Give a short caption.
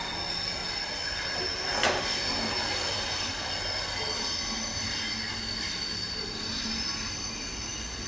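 Diesel freight locomotive and train with a steady, high-pitched wheel squeal over a low engine rumble.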